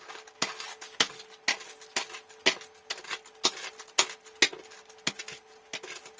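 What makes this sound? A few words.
bags of screws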